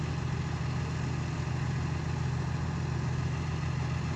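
Komatsu PC160LC excavator's diesel engine idling steadily.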